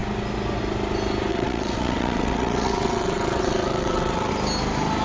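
An engine running steadily with a continuous droning hum.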